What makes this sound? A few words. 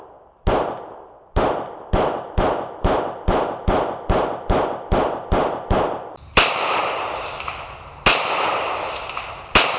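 pistol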